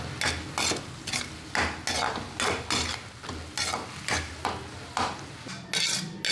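Wild mushroom adobo cooking in a hot pan: a cooking utensil stirring and scraping the pan in quick repeated strokes, about two or three a second, over a steady sizzle.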